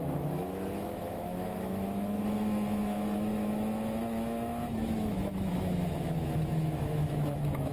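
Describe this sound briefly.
Euro Rod race car's engine running hard in a race, its pitch climbing as it accelerates and dropping as it lifts off, several times over. Heard from a camera mounted on the front of the car.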